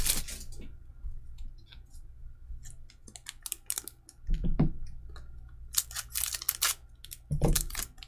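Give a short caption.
Weiss Schwarz trading cards being flipped through and laid down on piles: an irregular run of short rustles and slaps.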